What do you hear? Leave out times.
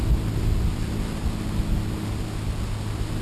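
Wind buffeting the microphone: an uneven low rumble with a steady low hum underneath.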